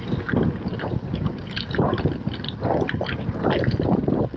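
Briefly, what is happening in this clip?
Scott Speedster gravel bike's tyres rolling and crunching over a loose dirt-and-gravel track, with uneven rumbling jolts and wind buffeting the action camera's microphone.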